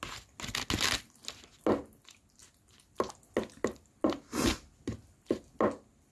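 Plastic fork scraping and clicking against a plastic ready-meal tray while eating, a run of short, irregular scrapes and taps.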